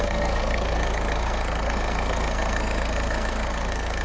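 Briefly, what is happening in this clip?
Volkswagen 1.9 TDI (BKC) four-cylinder turbodiesel idling steadily, heard from the open engine bay.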